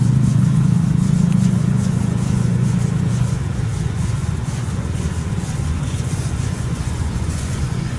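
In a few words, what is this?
engine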